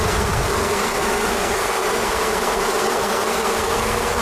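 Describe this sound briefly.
Swarm of honeybees buzzing, a steady hum of many bees.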